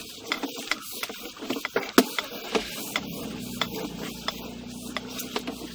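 Sewer inspection camera on its push cable being fed down the sewer line: irregular clicks, knocks and scraping over a steady hiss.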